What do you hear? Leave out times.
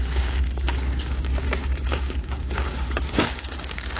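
Shopping bags being loaded into a car's cargo area: rustling bags and knocks as they are set down on the carpeted floor.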